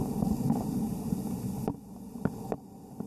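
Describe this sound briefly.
Muffled low rumble of tidepool water heard through the microphone of a camera held underwater.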